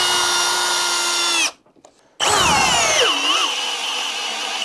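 Two cordless drills in turn driving a large 3/8-by-8-inch SPAX screw into stacked lumber. First the Ridgid High Torque Hammer Drill runs with a steady motor whine that stops abruptly. After a brief gap the Milwaukee Gen 4 hammer drill starts, its whine dropping sharply in pitch over about a second as the screw takes the load, then running on steadily and gradually fading.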